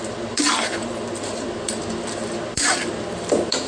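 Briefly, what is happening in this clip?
Metal spoon stirring and scraping chunks of braised pork in a metal wok, with irregular clinks of spoon on pan.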